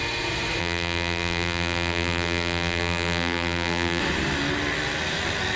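A field of motocross bikes at full throttle, launching together off the start line, with many engine notes layered at different pitches. The notes dip and climb again about three and a half seconds in.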